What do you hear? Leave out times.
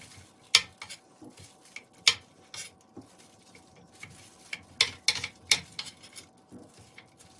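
Kitchen knife slicing bell peppers on a cutting board.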